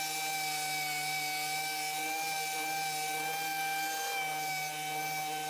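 Air-powered random orbital (DA) bodywork sander running at a steady full speed, a high whine over a hiss of air, its pad sanding old paint off a cast iron panel.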